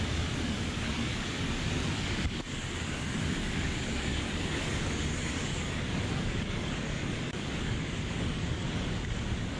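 Waterfall in a ravine: a steady, even rush of falling water.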